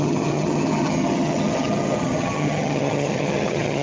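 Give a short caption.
Steady rushing of a swollen, fast-flowing muddy river, an even noise with no breaks.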